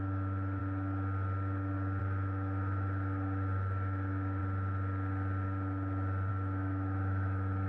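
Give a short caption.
RC airplane's motor and propeller running steadily at cruise, heard close up from the onboard camera, with a constant whine. Late on, its pitch steps up slightly and it gets a little louder as the motor speeds up.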